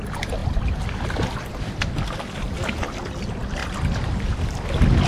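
Wind rumbling on the microphone, with scattered light clicks and knocks of handling, growing louder near the end.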